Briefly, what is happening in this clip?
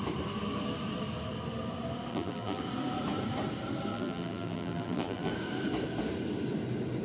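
JR 255 series limited-express electric train pulling out and picking up speed past the platform.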